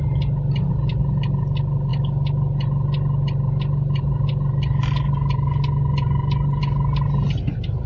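A car's turn-signal indicator ticking evenly, about three ticks a second, over a steady low engine hum heard inside the cabin. The hum changes near the end as the car pulls into its turn, and the sound cuts off abruptly just before the end.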